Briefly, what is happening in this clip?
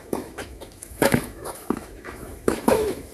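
Tennis ball struck by rackets in a rally on a clay court: three sharp hits.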